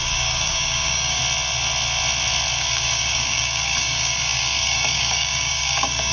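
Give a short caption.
Ultrasonic cleaner running with water circulated through its tank by a small pump: a steady buzzing whine of many high tones over a low hum.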